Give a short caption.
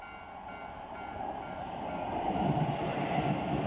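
Level-crossing warning bell ringing in a steady, even ding rhythm.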